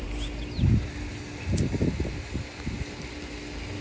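Gusts of wind rumbling on the microphone, with a few faint bird chirps early on.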